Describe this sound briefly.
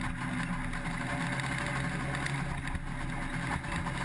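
Small sand rail's engine idling.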